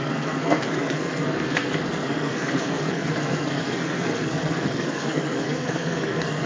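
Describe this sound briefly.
Snap beans and ground pork sizzling and simmering in a pan with a little water.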